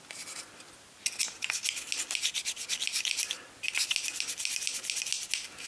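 Toothbrush bristles scrubbing a small clear plastic windshield: faint, quick scratchy brushing strokes in two runs, starting about one and a half seconds in, with a short break in the middle.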